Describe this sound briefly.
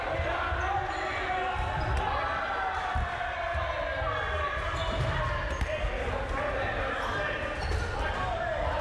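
Rubber dodgeballs bouncing and smacking on a wooden gym floor, with players' voices calling out throughout, echoing in a large hall.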